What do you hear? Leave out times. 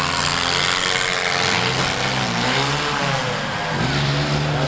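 Several demolition derby cars' engines revving over and over, each rising and falling in pitch, over a steady low drone of engines.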